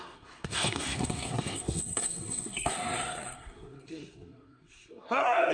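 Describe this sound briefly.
A heavy punching bag being punched and breaking off its hanging mount, coming down on the floor with its chain clattering and ringing.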